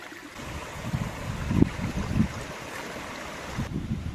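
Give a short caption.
A small rocky stream running, a steady wash of water noise.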